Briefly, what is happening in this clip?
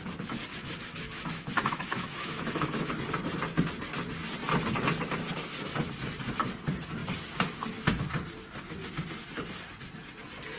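Cloth rubbing briskly over the plastic front panel of an LG washing machine in quick scrubbing strokes, wiping off the yellowed surface layer softened with Dimexide.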